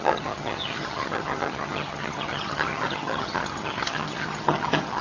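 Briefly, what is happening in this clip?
A dog panting close by in quick, short breaths.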